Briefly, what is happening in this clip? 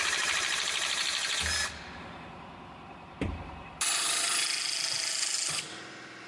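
An air-powered rivet tool setting rivets in an aluminum pickup roof panel.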